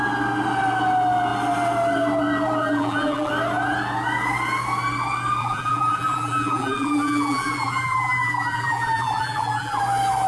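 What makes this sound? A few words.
fire siren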